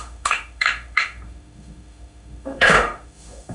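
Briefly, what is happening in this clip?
Wooden spoon stirring a runny egg and cheese mixture in a glass mixing bowl, tapping and knocking against the glass over and over.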